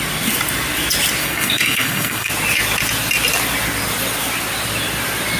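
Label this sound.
water pouring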